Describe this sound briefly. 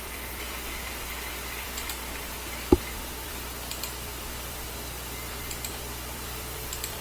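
Computer mouse clicks: about seven short, sharp clicks at irregular intervals, over a faint steady low hum.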